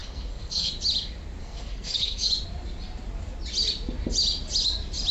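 Dry-erase marker squeaking and scratching on a whiteboard in short high-pitched strokes, mostly in pairs, as small X-shaped figures are drawn.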